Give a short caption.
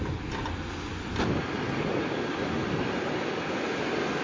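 Heavy earthmoving machinery running.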